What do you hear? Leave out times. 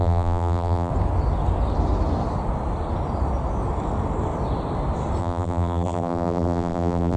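Steady low drone of a Beech B200GT Super King Air's twin turboprops on final approach, with small birds chirping faintly now and then.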